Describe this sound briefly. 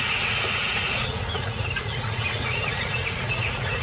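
Natural outdoor ambience: faint, short bird chirps over a low, steady rumble.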